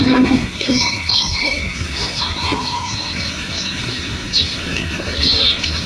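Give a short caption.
Small birds chirping in the background: many quick, high chirps scattered throughout.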